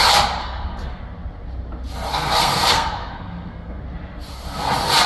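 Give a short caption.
Steel plastering trowel drawn along the wetted wall-ceiling angle over damp filler, giving it another smoothing pass: three scraping swishes.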